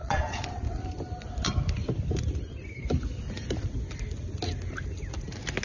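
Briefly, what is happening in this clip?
Lumps of jaggery dropped into a steel pot of water and a steel ladle knocking and scraping against the pot as it is stirred: scattered clicks and knocks.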